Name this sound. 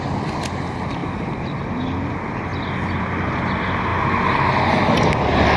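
road traffic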